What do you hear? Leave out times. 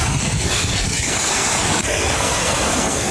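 Small waves breaking and washing up a sandy shore, mixed with steady, heavy wind noise buffeting the microphone.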